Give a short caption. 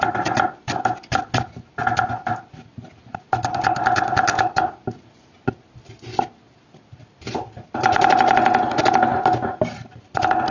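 Chef's knife slicing an onion on a wooden cutting board: quick runs of knife strokes tapping the board, in several bursts with short pauses between them.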